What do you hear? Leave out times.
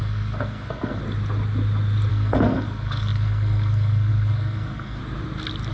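Kayak paddling on calm water: the paddle blades dip, swish and drip.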